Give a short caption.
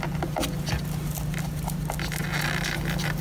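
Hand screwdriver work on an opened hoverboard: scattered light clicks, taps and brief scrapes of metal and plastic as small screws are turned and parts handled, over a steady low hum.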